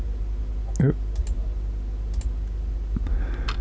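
A computer mouse clicking a few times, faint and sharp. A short vocal sound comes about a second in, and a low steady hum runs underneath.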